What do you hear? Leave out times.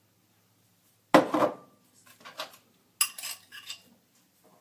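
A ceramic bowl knocking and clinking against a cooking pot as it is tipped and emptied into the pot.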